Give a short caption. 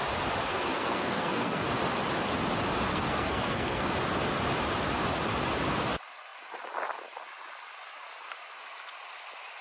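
Loud, even rush of a mountain stream's white-water rapids pouring over rocks.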